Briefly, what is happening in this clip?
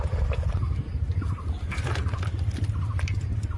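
Soft clinks and scrapes of cookware: a kadai being tipped and a spatula scraping thick fish curry out of it into a steel bowl, a few scattered knocks over a low steady rumble.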